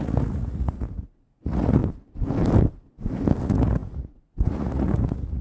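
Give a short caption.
Long acrylic nails and fingertips scratching and rubbing fast through hair in a vigorous scalp massage, in irregular bursts of scratchy rustling broken by short silences.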